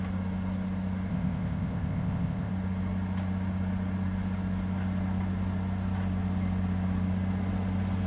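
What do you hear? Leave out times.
Heavy earthmoving machine's diesel engine running steadily with a deep, even drone.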